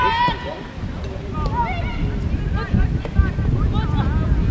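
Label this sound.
voices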